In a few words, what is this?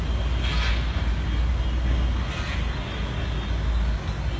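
cricket bat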